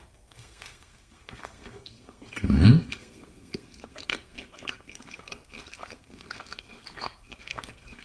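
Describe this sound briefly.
A person chewing a mouthful of soft bread roll and meatball, with small wet mouth clicks.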